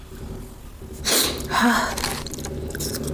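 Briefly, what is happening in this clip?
Close-up eating sounds: chewing noodles.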